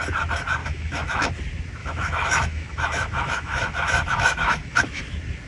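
Fountain pen's gold nib scratching faintly across notepad paper in short, irregular strokes while cursive words are written, over a steady low hum.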